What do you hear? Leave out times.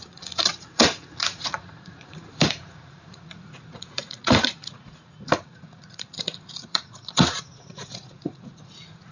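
A cardboard carton being opened by hand: a few sharp knocks and taps as the flaps are lifted.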